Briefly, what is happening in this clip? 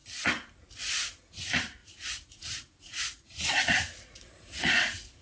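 Metal teaspoon stirring ground pistachios and dry crumbs in a bowl.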